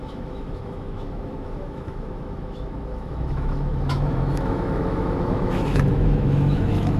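Mercedes-Benz Citaro G C2 articulated city bus heard on board while driving, its engine and drivetrain running steadily, then growing louder about three seconds in as it pulls harder. A few sharp clicks and rattles sound around the middle.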